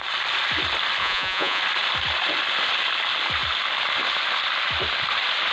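Whole round scad (galunggong) deep-frying in a pot of hot oil: a loud, steady sizzle.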